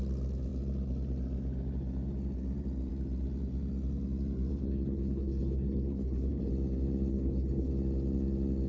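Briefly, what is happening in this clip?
Kawasaki Ninja 400's parallel-twin engine idling on a cold start through an Orion slip-on exhaust, gradually settling quieter.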